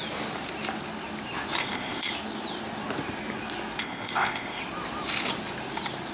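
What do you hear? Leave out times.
Coconut husk being pried off on a hand-operated spike dehusker: a few knocks and cracks of husk and metal.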